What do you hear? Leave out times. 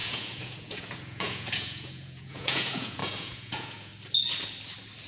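Badminton rally.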